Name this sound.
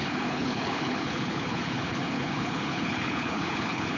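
ambient noise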